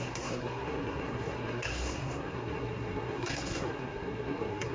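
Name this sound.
spoon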